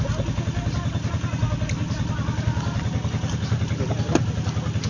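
A small engine running steadily at idle, a low even pulsing drone.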